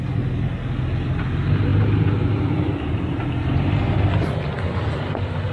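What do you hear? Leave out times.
Off-road 4x4 engine running at a low, slowly varying speed, with tyre and trail noise and a few sharp clicks or knocks.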